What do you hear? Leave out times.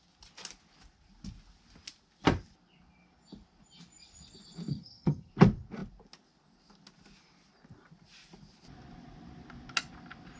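Scattered clicks and knocks of small parts and tools being handled while a steering wheel is fitted to a hydraulic steering helm.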